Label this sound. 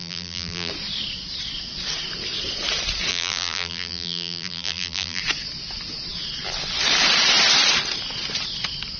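forest ambience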